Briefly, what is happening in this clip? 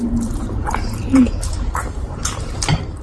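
Metal forks clinking and scraping against plates, with noodles being slurped and chewed close to the microphone.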